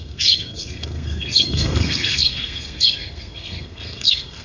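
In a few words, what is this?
sparrow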